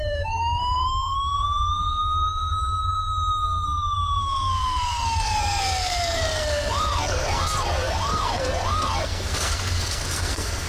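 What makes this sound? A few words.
siren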